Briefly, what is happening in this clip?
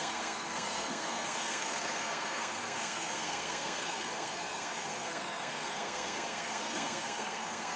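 Small propane pencil torch burning with a steady hiss, its flame held on a U-joint clamped in a vise to heat the stuck joint loose.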